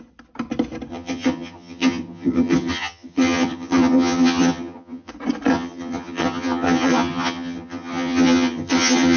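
Hand scrubbing and scraping at a dried spill stuck to the back panel of a cabinet shelf: a rapid, uneven run of rubbing strokes that starts about half a second in.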